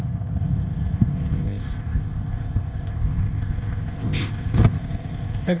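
A small engine running steadily at one speed.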